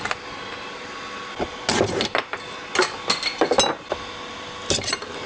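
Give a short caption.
Thin metal scraper prying and scraping 3D-printed plastic parts off an aluminium print bed: about five short clusters of sharp clicks and clinks as the parts pop loose, over a faint steady hum.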